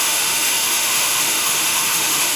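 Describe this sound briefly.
Large band sawmill running steadily, its blade sawing lengthwise through a big teak log.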